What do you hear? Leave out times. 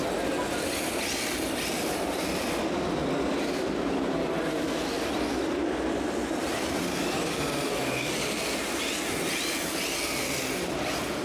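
Steady din of a busy exhibition hall, with a few brief high whines that rise and fall, fitting electric RC drift car motors on the indoor track.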